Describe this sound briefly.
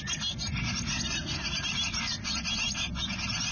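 Eurasian blue tit nestlings begging in the nest box: a dense, continuous chorus of rapid high-pitched calls as an adult comes in to feed them.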